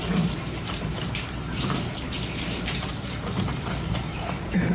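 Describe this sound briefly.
Kitchen knife cutting along a large fish's backbone on a plastic cutting board.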